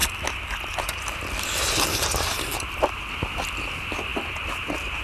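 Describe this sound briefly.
People eating: scattered clicks of chopsticks against the cast-iron cauldron lid and chewing.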